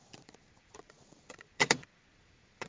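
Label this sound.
keys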